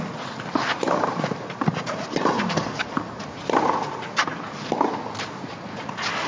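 Tennis rally on a clay court: racket strikes on the ball, about six of them a little over a second apart, alternating between the two ends, with players' footsteps on the clay between shots.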